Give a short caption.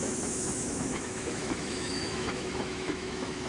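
Heritage British Rail diesel locomotives of classes 31, 37 and 73 thrashing at full power as they haul a passenger train.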